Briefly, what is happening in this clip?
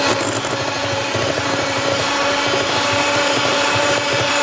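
Electric hand mixer running steadily at low speed, its beaters creaming butter and sugar in a glass bowl. A constant motor hum holds one pitch throughout.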